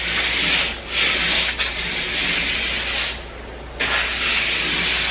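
A paintbrush brushing wall paint onto a painted wall, cutting in along painter's tape: bristles rubbing over the surface in about four strokes of a second or so each, a scratchy hiss with short pauses between.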